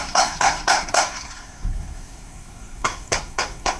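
Fingers tapping the side of a metal AR-15 magazine, about five quick sharp taps in the first second. After a pause of about two seconds, a similar run of taps on a polymer Magpul PMAG starts near the end, as the two magazines' sounds are compared.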